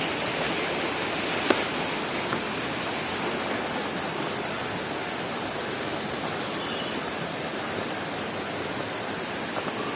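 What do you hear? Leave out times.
Shallow mountain stream running over rocks and gravel: a steady rush of water, with an occasional faint click.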